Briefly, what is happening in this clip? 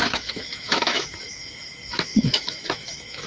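Cardboard box and plastic packaging being handled.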